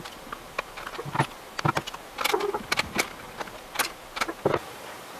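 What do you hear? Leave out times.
Aviation tin snips cutting the thin spring steel of a kataba saw blade, heard as irregular sharp snips and clicks.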